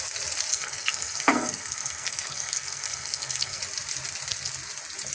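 Omelette mixture of beaten eggs and chopped vegetables sizzling with a steady crackle in a little oil over low heat in a non-stick frying pan, while a spoon spreads it out. One sharp knock about one and a half seconds in.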